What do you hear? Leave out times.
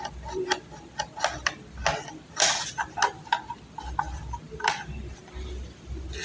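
Handling noises of a toy RC helicopter and its plastic remote: scattered light clicks and knocks.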